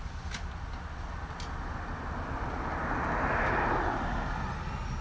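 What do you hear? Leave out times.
A vehicle passing on the street.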